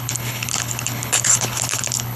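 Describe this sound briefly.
Foil wrapper of a 2018 Panini Select trading card pack crinkling and rustling in the hand, a quick run of sharp crackles.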